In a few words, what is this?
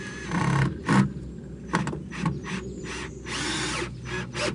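cordless drill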